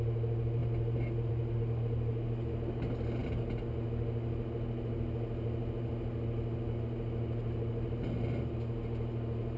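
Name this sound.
car engine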